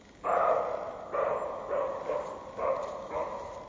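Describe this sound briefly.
European roe deer barking.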